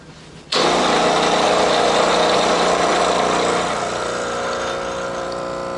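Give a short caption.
Ascaso Dream espresso machine's vibratory pump pulling a shot.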